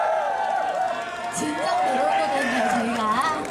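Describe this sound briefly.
Crowd cheering and shouting, with many high voices overlapping.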